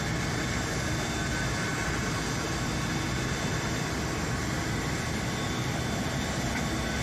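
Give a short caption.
Steady jet whine over a low rumble from a Boeing 787-9 Dreamliner being pushed back by a tug.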